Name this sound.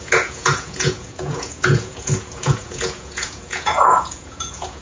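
hand mixing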